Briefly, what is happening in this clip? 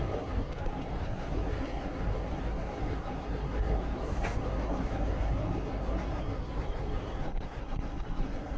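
Diesel freight locomotive's multi-tone air horn sounds two long blasts, a short one and a final longer blast, the grade-crossing signal, over the engine's low rumble. After the horn stops, the hopper cars keep rolling past with a steady rumble and clatter on the rails.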